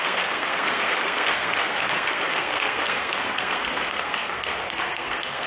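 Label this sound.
audience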